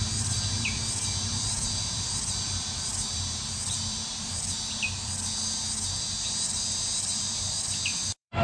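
Steady insect chorus, high-pitched and pulsing about twice a second, with a few brief chirps and a low hum beneath. Near the end it cuts off abruptly and a vehicle engine starts up in its place.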